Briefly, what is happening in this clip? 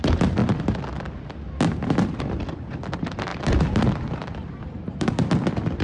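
Aerial fireworks display: a continuous run of sharp bangs from bursting shells.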